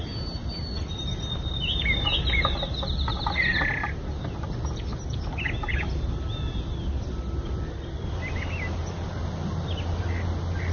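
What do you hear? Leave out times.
Outdoor ambience with birds chirping.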